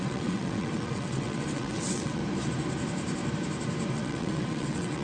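Pencil scratching on paper while shading, with one louder stroke about one and a half seconds in, over a steady low background hum.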